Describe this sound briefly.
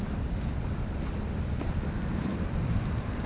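Snowstorm wind gusting over the microphone.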